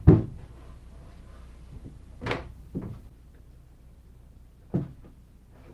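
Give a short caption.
Birch plywood cabinet doors being opened and shut, giving sharp wooden knocks.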